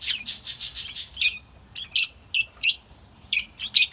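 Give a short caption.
Peach-faced lovebirds chirping.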